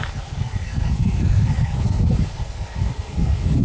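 Repeated low, rough animal calls that come and go in short bursts, loudest near the end.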